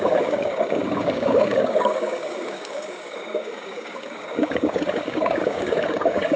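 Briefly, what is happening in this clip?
Scuba diver breathing through a regulator.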